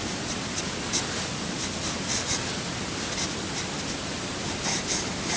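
Graphite pencil scratching on drawing paper in short, light sketching strokes, coming in small clusters with pauses between them.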